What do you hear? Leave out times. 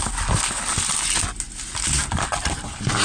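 Rustling and crinkling of a plastic-wrapped diamond-painting canvas being handled and moved, with irregular small taps and knocks.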